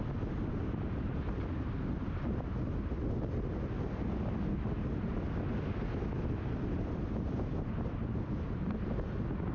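Wind buffeting a car-mounted action camera's microphone over the low rumble of the car driving along the road, a steady deep noise throughout.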